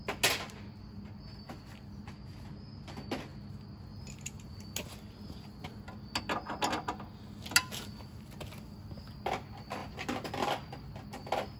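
Scattered clicks and clinks of hand tools and small metal parts being handled while unbolting a leaf blower's fuel tank, with a few sharper knocks and a cluster of clatter in the middle. A steady low hum runs underneath.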